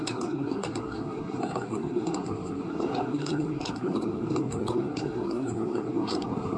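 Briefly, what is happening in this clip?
Slate pencil being chewed: hard, dry crunching and cracking between the teeth.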